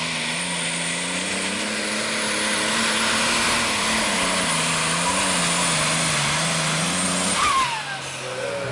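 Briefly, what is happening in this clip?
Allis-Chalmers D21 pulling tractor's turbocharged diesel engine running while hooked to the sled.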